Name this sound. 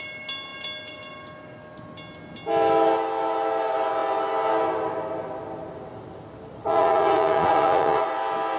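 train horn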